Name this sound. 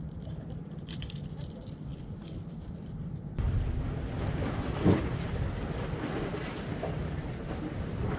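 wind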